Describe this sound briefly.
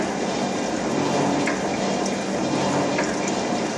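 Gear shaping machine running a cutting test: a steady mechanical noise from the stroking cutter.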